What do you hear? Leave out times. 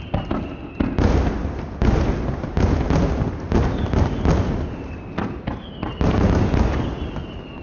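Fireworks display.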